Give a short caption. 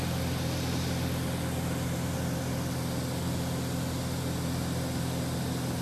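Small private propeller plane's engine and propeller droning steadily in cruise, heard inside the cabin: a loud, even hum with a constant low pitch.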